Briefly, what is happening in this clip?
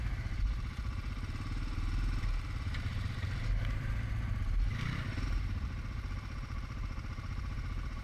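ATV engine running as it pulls away and rides a dirt trail.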